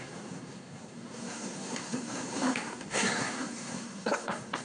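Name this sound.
packing peanuts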